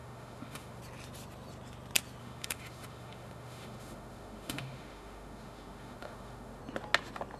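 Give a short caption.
Handling noise from an unboxing: a few sharp clicks and taps, some in quick pairs, as the cardboard box, its paper insert and the metal SIM eject tool are handled.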